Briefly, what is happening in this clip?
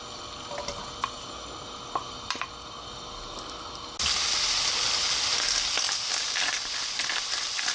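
Ground pork frying in a pan, sizzling with scattered clicks and scrapes of stirring.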